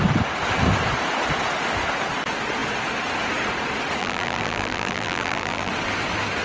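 Steady hiss of rain falling, with wind briefly buffeting the microphone in the first second.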